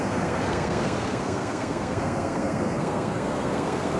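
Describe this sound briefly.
Ocean surf breaking on a beach: a continuous wash of waves, louder and quieter in stretches.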